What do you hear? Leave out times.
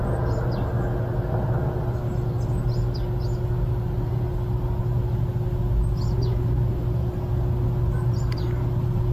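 Outdoor street ambience.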